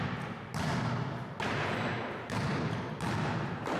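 Basketball dribbled on a hardwood gym floor: about five bounces, a little under a second apart, each ringing on with a long echo in the hall.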